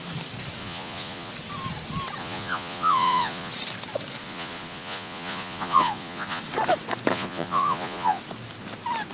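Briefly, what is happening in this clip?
Four-week-old Labrador Retriever puppies whimpering.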